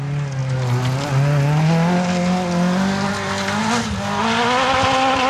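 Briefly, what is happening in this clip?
Citroën C2 R2 Max rally car's naturally aspirated four-cylinder engine revving hard on a gravel stage, its pitch climbing through the gears and dropping sharply on lifts and braking, with tyre and gravel noise. Abrupt cuts join several passes.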